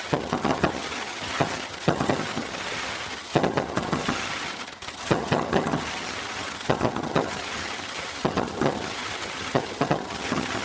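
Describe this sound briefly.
Aerial fireworks bursting overhead: a dense, unbroken crackle of many sharp pops and bangs.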